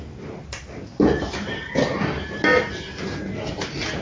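A kitchen utensil knocking twice against a dish, about a second in and again near the middle, with a faint ring after the first knock.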